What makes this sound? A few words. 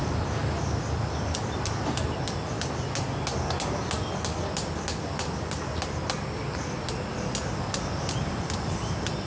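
pliers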